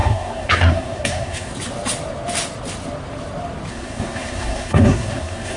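Clunks of a reciprocating saw and other tools being handled on a workbench during a blade change: a couple of knocks about half a second in and one loud, sharp knock about four and a half seconds in.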